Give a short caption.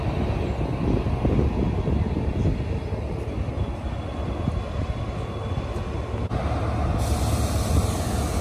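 Siemens Charger SC-44 diesel-electric locomotive standing at the platform with its engine running, a steady deep rumble.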